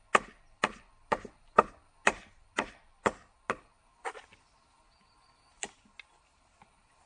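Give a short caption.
Firewood being split into kindling by striking it with a wooden baton.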